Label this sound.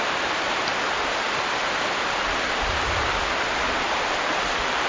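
river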